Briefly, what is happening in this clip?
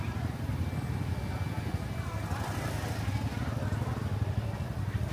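Motor scooter engines running close by in a steady low rumble, with voices chattering in the background.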